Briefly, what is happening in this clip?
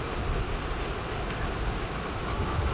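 Steady rushing water noise of a lake, with wind rumbling on the microphone and a few faint short calls in the background.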